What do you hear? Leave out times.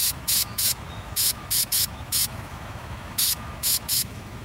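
Aerosol can of Krylon primer spraying onto a plastic model part in a string of hissing bursts.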